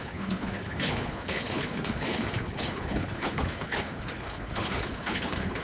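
Narrow-gauge forest railway train running: a steady loud rumble broken by sharp noisy bursts about twice a second.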